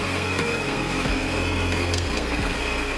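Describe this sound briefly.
Stand mixer's motor running steadily with a thin high whine, its beater turning through a thick egg-yolk cream in the plastic bowl.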